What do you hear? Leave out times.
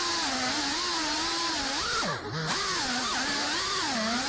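FPV quadcopter's brushless motors and propellers whining, the pitch rising and falling constantly with the throttle over a steady hiss of prop wash.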